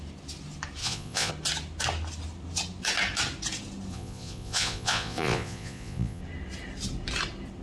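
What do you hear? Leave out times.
Tarot cards being gathered up, shuffled and dealt onto a table.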